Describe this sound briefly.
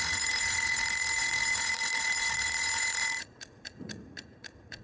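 Egg-shaped wind-up kitchen timer ticking quickly.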